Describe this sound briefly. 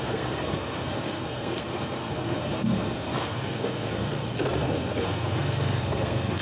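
Steady low hiss with scattered light taps and knocks as goat kids jostle and suckle at a milk bottle on a wooden floor.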